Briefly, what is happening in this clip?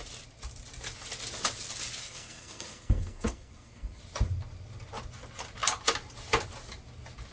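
Cellophane wrapping rustling and tearing as a sealed cardboard card box is unwrapped and handled.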